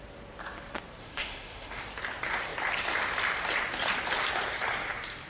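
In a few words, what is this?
applause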